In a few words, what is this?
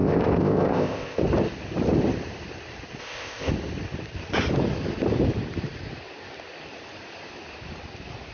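duck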